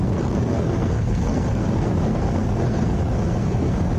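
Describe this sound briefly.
Steady in-cabin noise of a vehicle driving on a snowy road: a constant low rumble of engine and tyres.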